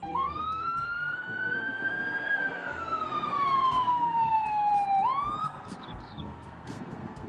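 Ambulance siren wailing: the pitch rises, falls slowly over a few seconds, then starts rising again and breaks off about five and a half seconds in. Road noise from passing traffic runs underneath.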